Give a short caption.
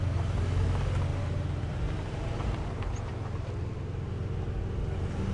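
Van driving.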